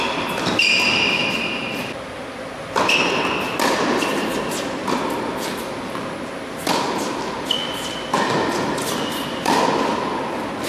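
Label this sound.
tennis rally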